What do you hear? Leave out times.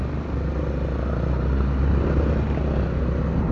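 Motorcycle engine running under way.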